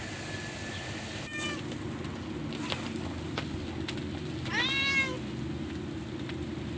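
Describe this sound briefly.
Domestic cat meowing.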